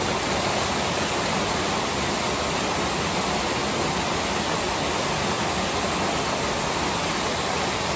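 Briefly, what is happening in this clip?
Small waterfall cascading over rock ledges: steady rushing water.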